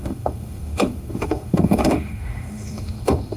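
Plastic wiring connector and wires being handled and pushed together by hand, giving a few sharp plastic clicks over a light rustle. The loudest clicks come about half a second in and near the end. The plug is not staying seated.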